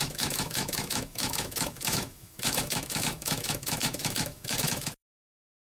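Typewriter typing: a quick run of keystroke clacks with a short lull about halfway, stopping suddenly a little after four and a half seconds in.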